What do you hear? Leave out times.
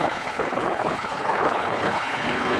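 A motorcycle engine passes close by.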